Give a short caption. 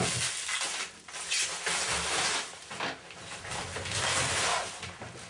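Clear plastic sheeting crinkling and rustling in irregular bursts as it is pulled and torn off a large stretched canvas.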